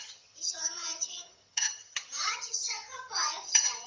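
Spoon clinking and scraping against a bowl of flour, with one sharp clink near the end, while a child's voice sounds without clear words.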